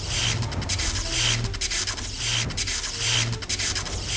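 A rhythmic scraping, rasping noise that pulses about once a second, each pulse with a dull low thump.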